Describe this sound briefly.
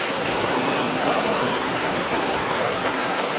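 Fast-flowing shallow stream rushing over rocks: a steady, unbroken rush of water.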